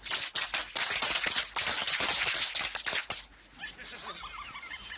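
A string of firecrackers going off: a rapid volley of sharp cracking bangs that lasts about three seconds and then stops.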